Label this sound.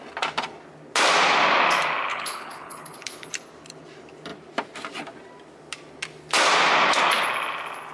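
pistol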